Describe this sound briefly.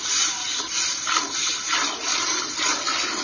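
Cow being milked by hand: squirts of milk hissing into a steel pail partly filled with milk, one squirt after another in a steady rhythm as the teats are pulled.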